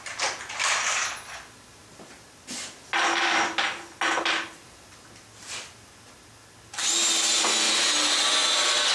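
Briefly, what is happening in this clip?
Cordless drill driving 2-inch Torx screws into wood.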